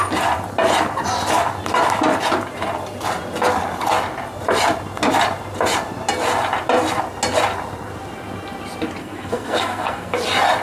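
Spatula stirring and scraping puffed makhana (fox nuts) around a nonstick frying pan as they dry-roast in ghee. The seeds rattle and rub in a stroke about every half second, pausing for a couple of seconds near the end.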